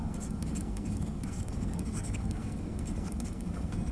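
Stylus writing on a tablet: a run of short scratches and taps as a short note is handwritten, over a steady low room hum.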